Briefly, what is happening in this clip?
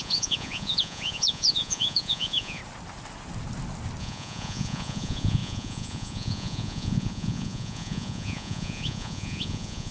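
Thunder rumbling in several long rolls over steady rain.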